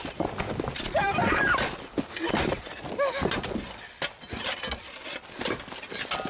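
A woman's short cries over repeated sharp knocks and cracks of earth and roots as she scrabbles at a hollow under a tree.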